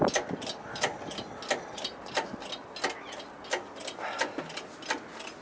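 Irregular sharp clicks and knocks, roughly two a second, from tools and parts being handled during a tyre and wheel change.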